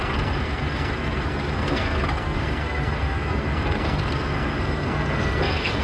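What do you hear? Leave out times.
Class 37 diesel locomotive's English Electric V12 engine rumbling as the slow test train rolls by, growing louder as the locomotive draws near.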